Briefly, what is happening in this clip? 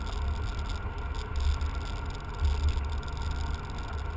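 BMW sedan with a manual gearbox driving, heard from inside the cabin: a steady low road and wind rumble.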